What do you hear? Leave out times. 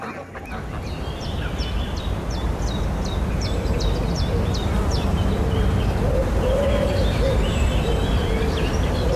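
Outdoor birdsong: many short, high chirping calls over a repeated low cooing call, with a steady low rumble underneath.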